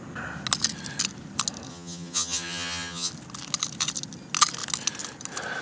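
Gloved hands and camouflage jacket sleeves handling a small zander freshly pulled onto the ice and freeing the lure: irregular crunching, rustling and sharp clicks.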